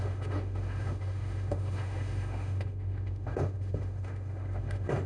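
Wooden spoon stirring a thick simmering cassava-leaf sauce in a stainless steel saucepan, a soft wet scraping, with three sharp knocks in the second half.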